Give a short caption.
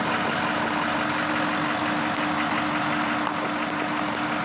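Ford 6.0-liter Power Stroke V8 diesel idling steadily, with a few light clicks now and then.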